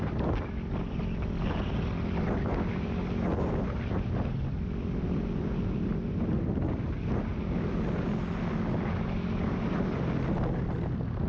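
Yamaha WR250X's 250 cc single-cylinder four-stroke engine running steadily at cruising speed, under heavy wind buffeting on the microphone.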